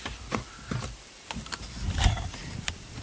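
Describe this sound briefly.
Close handling noise: soft rubbing and scattered small clicks as a hand moves about the cat near the microphone.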